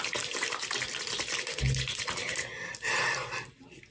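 Wet, soapy hands rubbing together to work facial cleanser into a lather: a dense, fast wet crackling that fades near the end as the hands move to the face.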